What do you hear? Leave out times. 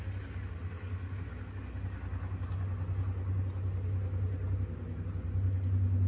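A diesel train rumbling close by.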